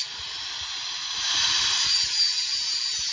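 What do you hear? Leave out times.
Handheld electric angle grinder running at speed, its disc grinding the rusty steel of an axe head: a steady high-pitched whine with a grinding hiss. It dips briefly a few times as the disc eases off the metal.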